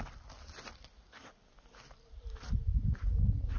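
Footsteps on sand, about two steps a second. A low rumble builds in the second half and becomes the loudest sound.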